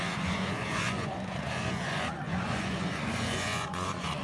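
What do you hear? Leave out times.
Several motocross dirt bikes racing, their engines revving up and down in an overlapping buzz.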